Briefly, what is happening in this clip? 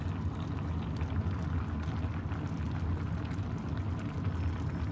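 Chicken and vegetable curry soup bubbling steadily as it simmers in the pan, a dense, even crackle over a steady low hum.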